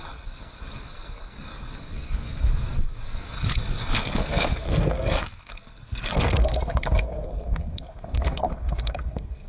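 Water rushing and spraying against a kneeboard-mounted action camera as it is towed through a boat's wake, with wind rumbling on the microphone. Heavy splashing comes about halfway through as the kneeboard tips in a wipeout, then it eases to gentler water sloshing near the end as the board floats.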